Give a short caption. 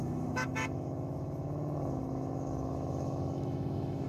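Car engines heard from the roadside: one engine's pitch falls steadily as the car pulls away.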